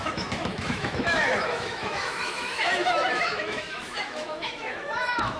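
Several people talking and calling out over one another in a large hall, with no clear words.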